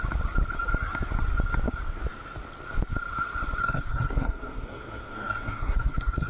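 Wind rumbling on the microphone while a spinning reel is wound against a hooked fish, its handle turning with irregular clicks and knocks, over a thin steady whine.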